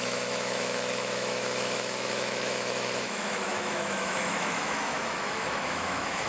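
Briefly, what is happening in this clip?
Volvo BM farm tractor's diesel engine held at full power under heavy load as it drags a weight-transfer sled in a tractor pull, a steady loud note.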